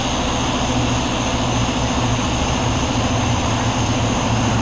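A steady low mechanical hum with a constant hiss over it, unchanging throughout.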